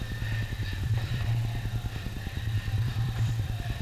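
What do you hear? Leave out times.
A steady low hum runs throughout, with a few faint knocks as an athlete works through burpees on rubber gym flooring.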